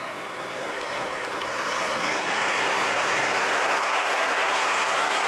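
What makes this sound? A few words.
surf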